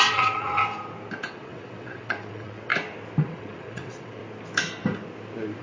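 Metal clinks and knocks from a steel beer keg and its coupler and gas-line fittings being handled: a ringing clang at the start, then a handful of sharp clicks over the next few seconds. A steady low hum runs underneath.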